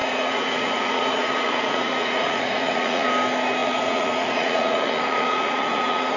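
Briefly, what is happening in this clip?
Sun Joe SBJ601E 10-amp electric leaf blower running steadily, a high motor whine over rushing air.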